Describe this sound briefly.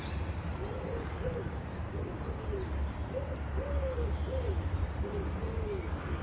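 Canada goose goslings peeping in short high downward chirps.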